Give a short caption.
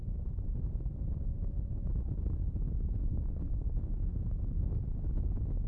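Honda NSX's V6 engine running at speed, heard from inside the cabin as a loud, steady low rumble mixed with road and wind noise.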